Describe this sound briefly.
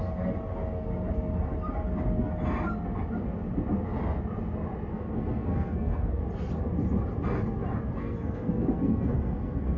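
Running sound of a JR East E231 series 1000 number-group (refurbished) electric train.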